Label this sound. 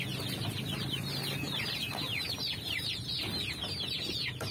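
chicks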